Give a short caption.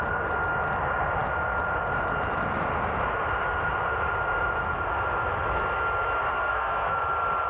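Four Rolls-Royce RB211-524D turbofans of a Boeing 747-200 freighter running on the runway.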